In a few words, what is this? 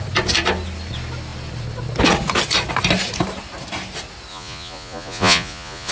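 metal repair work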